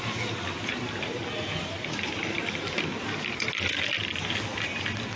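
Airport terminal background: a steady hum and faint murmur, with a short burst of light clicking and clinking about three and a half seconds in.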